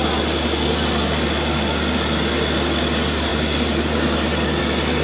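A steady engine drone that stays level throughout, with no distinct knocks.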